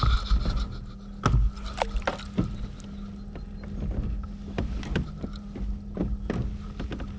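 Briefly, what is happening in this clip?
A kayak being paddled.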